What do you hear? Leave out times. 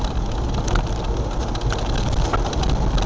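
Land Rover driving off-road, its engine running steadily under a heavy low rumble, with frequent small knocks and rattles.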